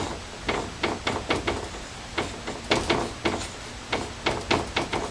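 Dry-erase marker writing on a whiteboard: a faint, quick, irregular series of short scratches and taps as the letters are drawn.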